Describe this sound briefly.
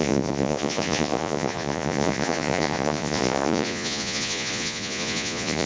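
A person sliding fast down an enclosed tube slide: a loud continuous rushing rumble with a rapid, even rattling clatter.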